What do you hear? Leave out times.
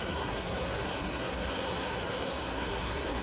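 CSX freight train approaching with a swelling rumble.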